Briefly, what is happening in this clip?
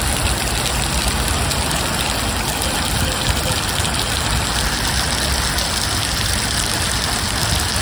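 Fountain water spraying and splashing steadily, with a low rumble underneath.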